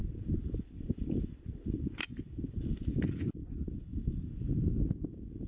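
Soybean plants brushing and rustling against someone walking through a dense field, with wind buffeting the microphone. A sharp click about two seconds in.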